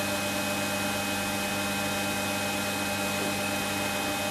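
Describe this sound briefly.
Steady electrical mains hum with a stack of even overtones from the powered lamp and meter test setup.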